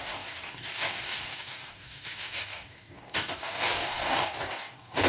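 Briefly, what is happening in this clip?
Two cats lapping milk from a shallow ceramic plate: a run of irregular wet licking and splashing clicks.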